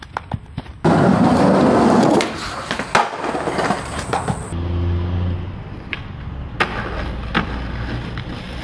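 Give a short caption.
Skateboard wheels rolling on rough pavement, with a series of sharp wooden clacks from tail pops, landings and the board striking the ground.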